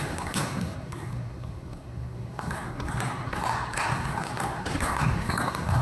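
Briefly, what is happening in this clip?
Table tennis ball clicking off paddles and bouncing on the table in rallies: sharp ticks at irregular intervals.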